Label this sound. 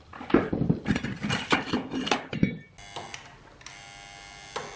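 soldering gun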